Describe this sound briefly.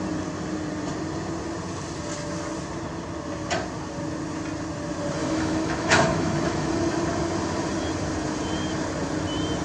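Komatsu PC200 hydraulic excavator and a Mitsubishi Colt Diesel dump truck running steadily.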